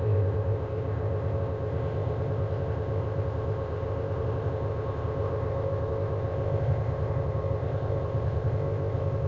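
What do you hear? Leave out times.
Boat engine running at a steady, constant speed as a wooden passenger boat cruises over open water.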